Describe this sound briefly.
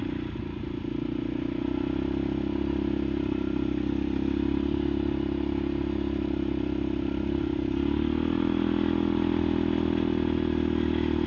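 ATV engine heard from on board while riding a dirt trail, its note rising and falling with the throttle.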